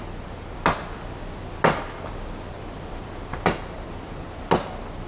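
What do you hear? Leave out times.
Axe chopping into a wooden log as it is hewn into a beam.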